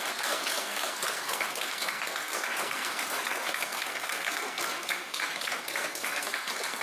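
Audience applauding steadily, with many individual hand claps standing out sharply.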